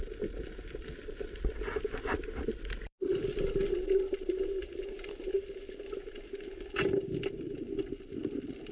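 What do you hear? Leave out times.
Muffled underwater sound picked up by a camera below the surface: a steady low hum with a constant higher tone, and a few sharp knocks.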